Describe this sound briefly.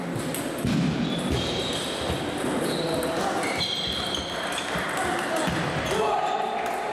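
Table tennis balls clicking off paddles and tables in quick rallies, with indistinct voices and chatter in the background.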